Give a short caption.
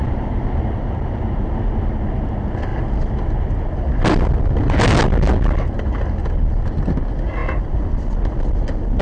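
Car road and wind rumble picked up by a dash camera while driving.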